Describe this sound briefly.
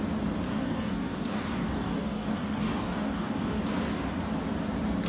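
Badminton rally.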